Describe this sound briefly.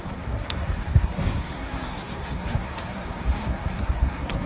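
Hands handling a plywood clock, fingers rubbing and shifting on the wooden frame, with faint scratchy rubs and a few light clicks.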